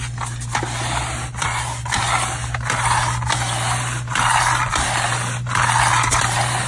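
iPet Roller reusable pet-hair roller rubbed back and forth over a cloth car seat: a steady brushing scrape with a sharp click about every three-quarters of a second.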